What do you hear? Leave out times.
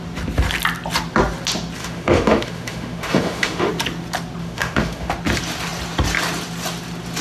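Homemade slime being kneaded, stretched and pressed by hand on a wooden tabletop: irregular squishy clicks and soft knocks, with a faint steady low hum underneath.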